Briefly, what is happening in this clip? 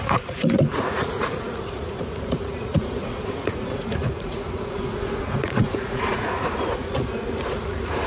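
Honeybees buzzing in a steady hum around an open hive.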